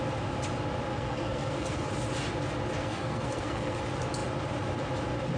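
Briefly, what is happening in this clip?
Steady hum of a running air conditioning unit, with a few faint clicks and knocks.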